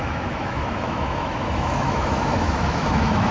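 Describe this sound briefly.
Road traffic: cars passing on the street.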